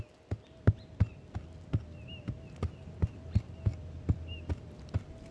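Steel-headed HART pick chopping repeatedly into loose clay soil, about three strikes a second, digging out a metal-detector target.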